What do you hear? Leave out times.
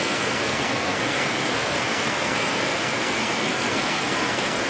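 Bhagirathi river rushing over rocky rapids, a steady, even rush of water noise.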